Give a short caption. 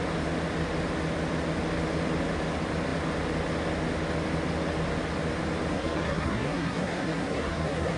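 Steady night chorus of insects with a constant low hum beneath it, unchanging throughout.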